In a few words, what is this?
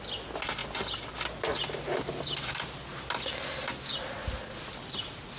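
dog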